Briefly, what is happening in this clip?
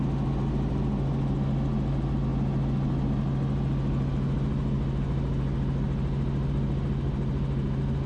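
Light helicopter's engine and rotor heard from inside the cabin in flight: a steady drone with a strong low hum.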